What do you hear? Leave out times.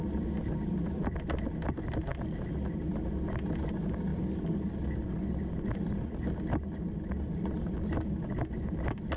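Steady low rumble of road and wind noise from riding a bicycle, with scattered short clicks and rattles throughout.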